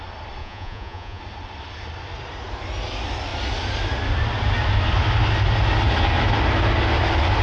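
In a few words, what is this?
airplane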